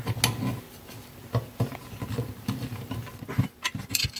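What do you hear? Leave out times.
Small screws being driven by hand with a screwdriver into a stainless steel regulator gauge guard: light, irregular metallic clicks and clinks with some handling rumble.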